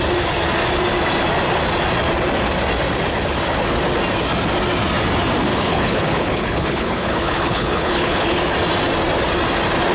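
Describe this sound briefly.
Covered hopper cars of a freight train rolling past at high speed: a loud, steady rumble and rattle of steel wheels on rail, with a steady humming tone running through much of it.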